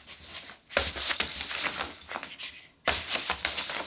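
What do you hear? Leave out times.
A corgi panting hard while shaking and tearing an empty cardboard cereal box, the cardboard crackling and ripping. The sound comes in bouts.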